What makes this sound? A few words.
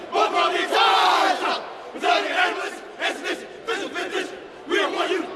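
chanting group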